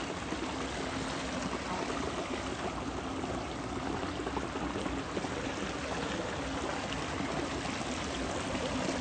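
Water running and trickling steadily, with a faint steady hum underneath.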